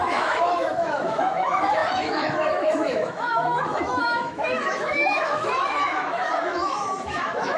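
Overlapping voices of a group of young teenagers chattering and calling out over one another, with some high-pitched squeals, during a lively balloon party game.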